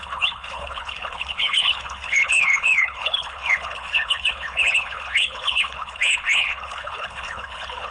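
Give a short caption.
Orange-headed thrush giving repeated bursts of quick chirps and twitters, with short pauses between the bursts, over a steady sound of running water.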